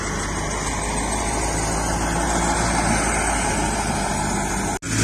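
Wheat thresher running steadily: a constant dense mechanical rush over a low engine hum. It breaks off for an instant about four and a half seconds in and resumes a little louder.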